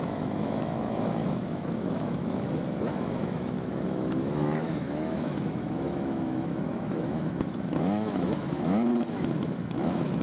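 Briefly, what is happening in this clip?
Several motocross bike engines idling and revving, their overlapping pitches rising and falling.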